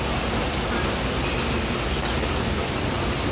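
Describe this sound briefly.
Steady hiss of a large indoor badminton hall's ambience, with a low hum underneath and a few sharp clicks of rackets striking a shuttlecock.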